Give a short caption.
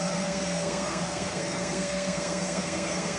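Mechanical bull ride's machinery running with a steady electric whirring drone and a faint steady whine above it.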